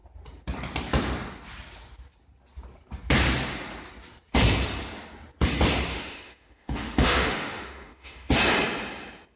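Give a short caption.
Punches landing on a hanging heavy bag.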